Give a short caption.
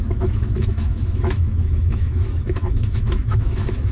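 Newborn puppies suckling at their mother, many small irregular clicks, over a steady low rumble.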